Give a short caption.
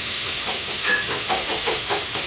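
Ground beef sizzling as it browns in a pan on the stove: a steady frying hiss, broken by irregular clicks and scrapes of a utensil against the pan.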